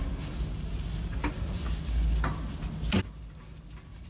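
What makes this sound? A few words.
sewing machine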